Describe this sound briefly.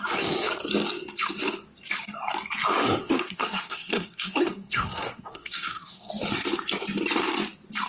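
Biting and crunching through chunks of ice close to the mouth, with chewing in between.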